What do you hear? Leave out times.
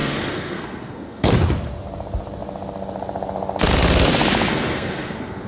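Automatic gunfire.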